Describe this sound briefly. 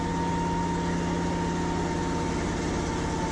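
Ural truck's engine and drivetrain running steadily under way, heard from outside the cab, with a high whine that slowly drops in pitch.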